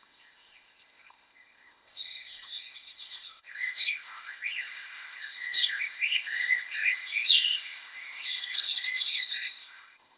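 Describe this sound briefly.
Wild birds singing and chirping, several at once, with repeated trills.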